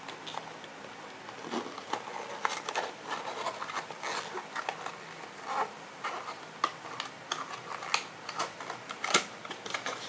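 Hands unwrapping a small item from its packaging: irregular crinkling and rustling, sparse at first and busier from about one and a half seconds in, with a louder crackle near the end.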